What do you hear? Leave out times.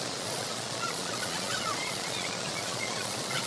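Steady rush of waterfall and river water.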